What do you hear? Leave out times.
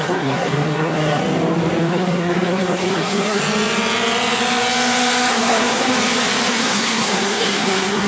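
A pack of short-track stock cars running together on the track: many engines in a steady combined drone whose pitch rises and falls slowly as the field goes by.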